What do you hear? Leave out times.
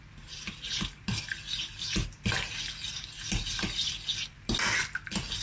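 Metal spoon stirring thick white sauce (butter, flour and milk) in a stainless steel saucepan, with irregular scrapes and clinks of the spoon against the pan.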